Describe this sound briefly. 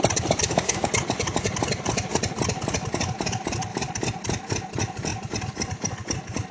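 Stationary single-cylinder diesel pump engines running steadily, driving agricultural water pumps, with a rapid, even chugging of firing beats.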